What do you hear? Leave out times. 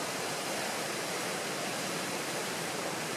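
Tidal rapids rushing steadily: whitewater breaking over the standing wave of Skookumchuck Narrows during a very large tidal exchange, an even roar with no letup.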